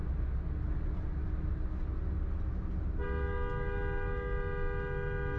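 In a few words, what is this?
vehicle horn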